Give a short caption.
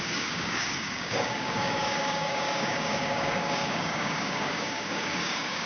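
Continuous spring assembly machine running: a steady, loud mechanical noise full of rapid small clicks as it forms and laces the wire springs. Faint whines come and go over it.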